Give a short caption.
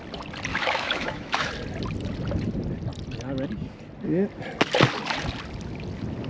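Shallow seawater splashing and sloshing at the shoreline as a caught fish is let go into the water, with wind on the microphone.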